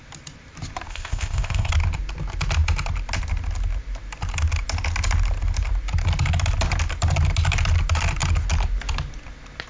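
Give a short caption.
Typing on a computer keyboard.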